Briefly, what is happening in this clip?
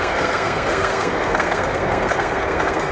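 London Underground Northern line train heard from inside the carriage, running through a deep tunnel with a steady rumble and rattle.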